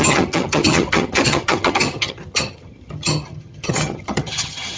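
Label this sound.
hammer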